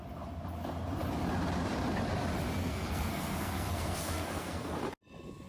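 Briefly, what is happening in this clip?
A train passes close with a loud rolling rumble and a steady low engine hum. After an abrupt cut, a steam locomotive's whistle blows two long blasts with a short toot between them.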